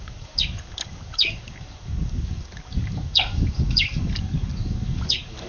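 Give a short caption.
A knife scraping a fish in a plastic basin of water.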